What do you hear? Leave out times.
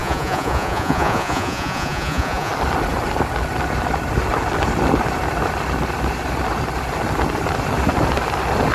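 Steady rushing noise of riding a motorbike on a wet road.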